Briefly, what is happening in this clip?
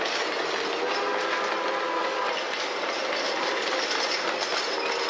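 Magma Arizona No. 7, a 2-8-2 Mikado steam locomotive, sounding its multi-tone steam whistle.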